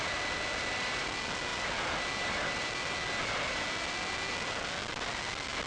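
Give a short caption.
Onboard sound of a small radio-controlled model vehicle under way: loud, steady rushing noise with a high, steady whine running through it.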